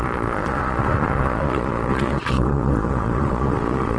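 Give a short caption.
Airbus A220-300 jet's Pratt & Whitney PW1500G geared turbofan engines making a steady roar as the airliner rolls along the runway.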